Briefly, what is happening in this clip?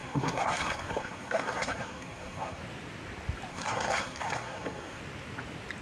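Water splashing and sloshing in short, irregular bursts at the side of a bass boat as a hooked fish is played at the surface and landed by hand.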